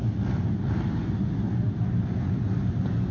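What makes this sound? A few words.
motorcycle engines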